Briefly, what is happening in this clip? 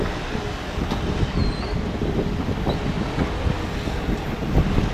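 Street traffic with wind buffeting the microphone, a dense low rumble throughout.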